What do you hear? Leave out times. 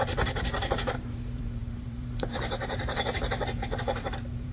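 Scraping the coating off a scratch-off lottery ticket.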